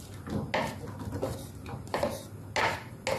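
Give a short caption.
Wooden spatula scraping chopped onions and green chilies off a steel plate into a pan.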